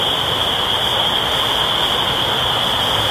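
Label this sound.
frog chorus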